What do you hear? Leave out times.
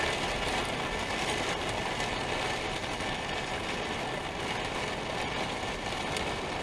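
Heavy thunderstorm rain and wind, a steady dense rush heard from inside an RV.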